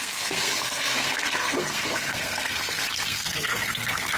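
Tamarind water poured in a thick, steady stream from a pot onto chopped raw stingray pieces in a large metal cooking pot, splashing as it lands.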